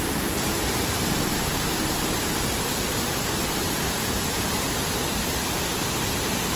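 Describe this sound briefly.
Waterfall rushing: a loud, steady wash of falling water with no breaks.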